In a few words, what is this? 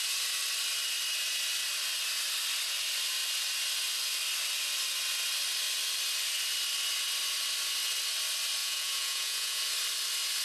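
small engine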